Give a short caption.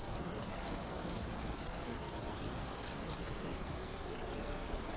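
Crickets chirping faintly.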